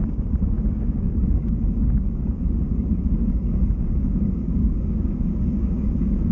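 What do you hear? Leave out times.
Steady low rumble of wind buffeting the microphone and tyre noise from a road bike being ridden along a paved road, with faint scattered small clicks.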